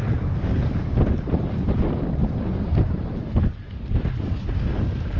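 Wind buffeting the microphone of a rider's head camera on a horse moving at speed, with the dull thuds of hooves on a dirt track underneath. The rushing dips briefly a little past the middle.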